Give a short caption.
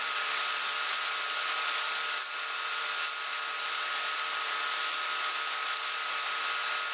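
Wood lathe running steadily with a constant whine, and sandpaper hissing against the spinning turned wood as it is sanded.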